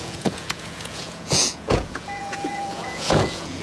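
Car door unlatched with a click, swung open and later shut with a thump as the occupants get out, over a steady low hum; a short steady tone sounds about halfway through.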